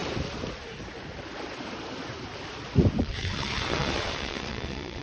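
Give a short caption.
Small waves washing in over a sandy shore, with wind buffeting the microphone.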